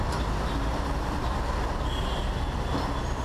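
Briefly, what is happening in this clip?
Steady running noise of a Honda Navi riding in city traffic: the small single-cylinder scooter engine's hum under a constant rush of wind and road noise. Vehicle horns toot briefly several times.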